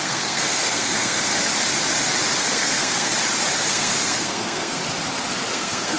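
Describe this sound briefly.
Small waterfall pouring steadily over rocks into a shallow stream.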